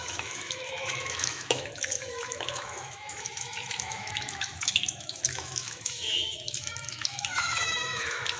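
Bare hands squishing and kneading fish pieces in thick gram-flour batter in a glass bowl: an uneven run of wet, sticky squelches with small smacks and clicks.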